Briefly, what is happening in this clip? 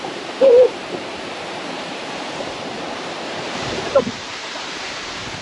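Waterfall pouring with a steady rush of water.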